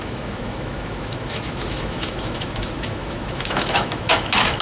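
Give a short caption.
Plastic packaging crackling and clicking as a replacement laptop hard drive cable is unwrapped, in bursts.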